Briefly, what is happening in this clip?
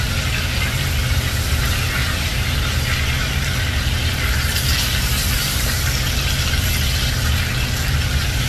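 Chicken thighs frying in a pan, a steady sizzle, over a constant low hum.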